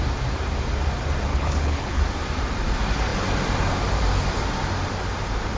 1st floor window - sonotope 1